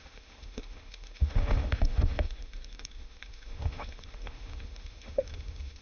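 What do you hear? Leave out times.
Underwater sound picked up by a camera held below the surface by a swimming snorkeller: a steady low wash of water.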